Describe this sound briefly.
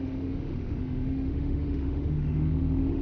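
Diesel engine and running noise of an Enviro400 double-decker bus heard from the upper deck as it drives.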